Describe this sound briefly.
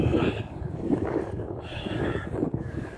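Wind rushing over the phone's microphone, with the rolling hiss of inline skate wheels on wet asphalt underneath.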